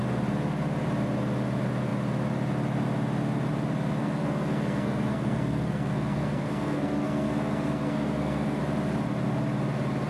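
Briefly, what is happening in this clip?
Twin Pratt & Whitney R-985 nine-cylinder radial engines of a Beechcraft C-45 Expeditor droning steadily, heard inside the cabin.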